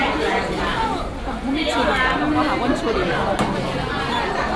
Baishatun Station, 苗栗縣通霄鎮 - walking into the Station
walking into the Station, Crowded crowd
Miaoli County, Tongxiao Township, 9 March, 13:46